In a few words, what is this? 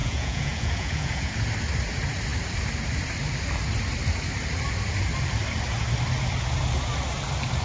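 fountain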